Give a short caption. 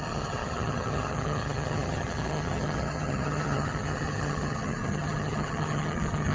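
Cat 320E L crawler excavator's diesel engine running steadily with an even, low engine note.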